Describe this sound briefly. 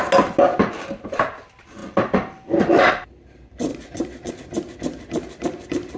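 Metal parts of a Mercedes G W463 transfer case clanking and knocking as the cast casing and its parts are handled on a steel workbench.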